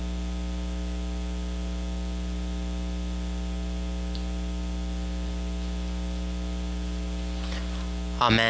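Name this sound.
mains hum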